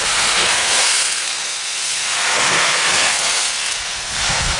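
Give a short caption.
Small waves of ice slush washing onto a frozen lakeshore.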